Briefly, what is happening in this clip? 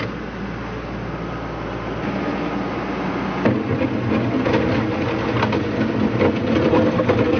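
Diesel engine of a compact utility tractor with a front loader, running steadily as the tractor drives through flowing creek water, with the water rushing around it. The sound shifts abruptly in level and tone several times.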